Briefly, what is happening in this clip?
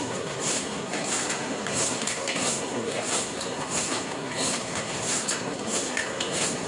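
Small offset printing press running.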